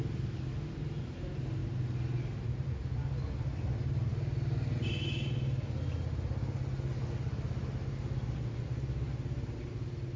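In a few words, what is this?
vehicle engine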